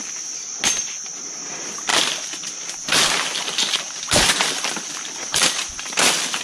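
Footsteps wading through shallow floodwater and brushing through undergrowth, six steps about a second apart, over a steady high-pitched drone.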